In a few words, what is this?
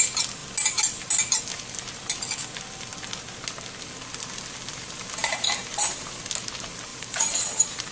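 stir-frying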